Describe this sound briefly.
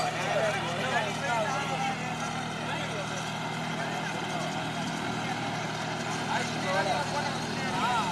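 Sonalika GT20 compact tractor's diesel engine running steadily while it pulls a heavy load of hay, with several men shouting and calling out over it.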